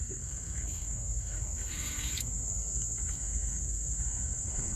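Steady high-pitched chorus of insects, with low wind rumble on the microphone and a short hiss about two seconds in.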